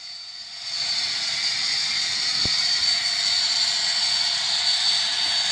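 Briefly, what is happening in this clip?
Bachmann OO gauge Class 57 model locomotive's DCC sound decoder playing a steady diesel engine sound through its small speaker, thin and without bass, over the whine and rattle of the model running on the track.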